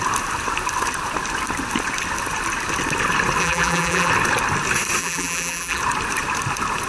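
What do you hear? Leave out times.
Underwater ambient sound on a scuba dive.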